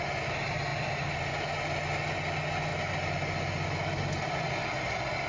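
Semi-truck's diesel engine pulling steadily at about 1500 rpm, heard from inside the cab over road noise. Near the end the engine note changes as the driver lifts off the throttle and the truck coasts.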